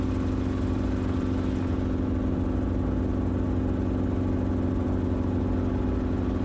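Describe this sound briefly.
Enstrom helicopter in flight: the steady, unchanging drone of its engine and rotor, a constant hum with no rise or fall.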